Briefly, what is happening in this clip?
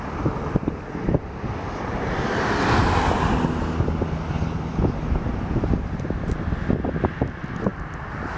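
Airbus A321-211's twin turbofan engines running as the jet moves along the runway, with a low rumble throughout.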